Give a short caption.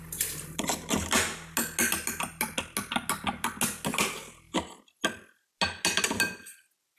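A spoon clinking against a drinking glass while a drink is stirred.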